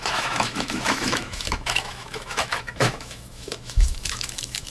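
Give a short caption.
Trading-card pack wrappers being ripped open and crinkled by hand: irregular sharp rips and crackles in several bursts.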